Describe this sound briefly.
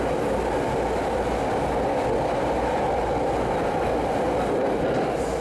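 A Rinkai Line 70-000 series electric train running at speed, heard from inside the passenger car. The wheels on the rails make a steady rumble.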